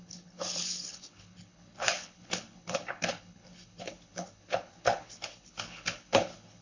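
Gloved hands patting and pressing croissant dough flat on a floured wooden board: a faint run of soft pats at irregular spacing, about a dozen, the sharpest near the end.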